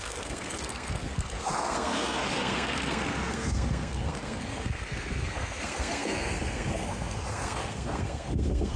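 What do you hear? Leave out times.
Small sea waves washing up and draining back over a pebble beach.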